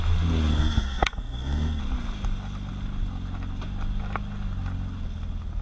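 Jeep Wrangler YJ's 2.5-litre four-cylinder engine revving up and down as it pulls through mud, then running at a steady pitch. A sharp knock comes about half a second in and a lighter one near the end.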